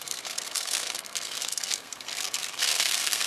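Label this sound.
frying pan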